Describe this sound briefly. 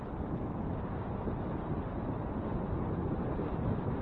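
Wind buffeting the microphone, a loud, steady rushing rumble with no distinct events, as from a camera carried on a moving bicycle.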